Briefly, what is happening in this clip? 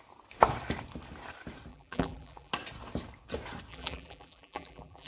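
Spatula stirring yogurt into a thick chicken curry in a non-stick pan: irregular scrapes and knocks of the spatula against the pan.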